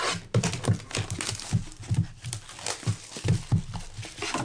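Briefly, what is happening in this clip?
A trading-card hobby box being unsealed and opened by hand: rustling, crinkling and tearing of its wrapping and seal, with scattered thunks and taps as the box and its purple inner card case are handled.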